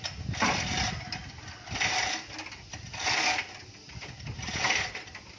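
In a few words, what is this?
chain hoist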